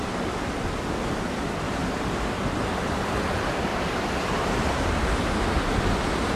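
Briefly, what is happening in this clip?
Heavy ocean surf breaking and washing over rocks, with wind buffeting the microphone.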